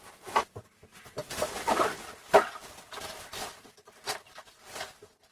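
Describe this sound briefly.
Black plastic garbage bag rustling and crinkling, with an irregular light clatter of rubbish being picked up off the floor and dropped into it.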